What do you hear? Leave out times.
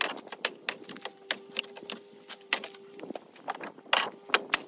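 Irregular light knocks, clicks and a few scrapes of someone walking on a wooden deck and handling a sledgehammer.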